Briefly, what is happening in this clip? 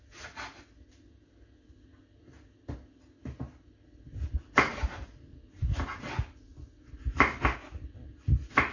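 Knife cutting vegetables on a cutting board.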